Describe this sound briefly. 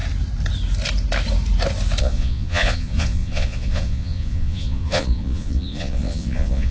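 Puppies eating from a plastic dish: irregular clicks and smacks of chewing and licking.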